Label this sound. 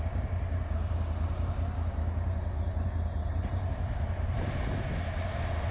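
ATV engine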